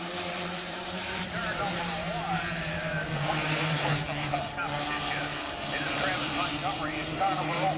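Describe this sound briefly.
A field of four-cylinder stock cars running together at an even, moderate pace, their engines making one blended steady drone that drifts slowly up and down in pitch.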